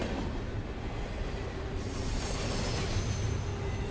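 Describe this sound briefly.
Freight train cars, loaded gondolas and double-stack container well cars, rolling past: a steady rumble of steel wheels on rail with a clickety-clack of wheels over rail joints.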